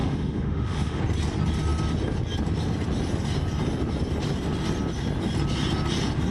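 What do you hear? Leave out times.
Heavy diesel construction equipment running, with the steel tracks of a Cat 345CL excavator rattling as it travels.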